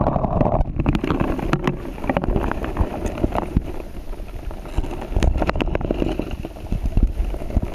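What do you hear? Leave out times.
Turbulent water sloshing and bubbling, heard muffled through a waterproof camera, full of small clicks and knocks.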